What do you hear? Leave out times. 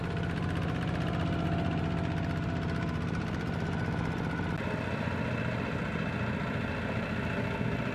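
Several two-wheel tractors' single-cylinder diesel engines (Kubota RT-series) running together as the tractors haul trailers through deep mud.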